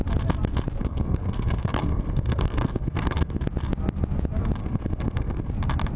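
Bus in motion on a winding mountain road, heard from inside the cabin: a steady low rumble of engine and road, with frequent sharp clicks and knocks throughout.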